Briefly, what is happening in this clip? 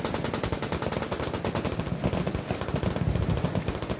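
Many machine guns firing at once along a range firing line: continuous, overlapping automatic fire with no pause.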